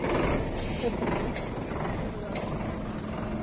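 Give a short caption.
Truck engine running at low revs, with indistinct voices in the background.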